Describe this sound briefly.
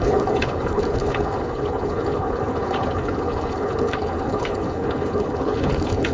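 Inside an Amtrak Superliner passenger car in motion: a steady rumble from the running gear with irregular clicks and rattles of the car body and fittings on a bumpy stretch of track.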